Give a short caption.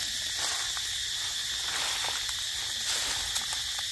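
Steady high-pitched drone of a forest insect chorus, with scattered soft rustles and clicks.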